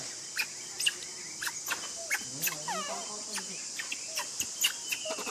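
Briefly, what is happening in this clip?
Steady high-pitched insect drone under short, rising and falling animal calls and scattered sharp clicks.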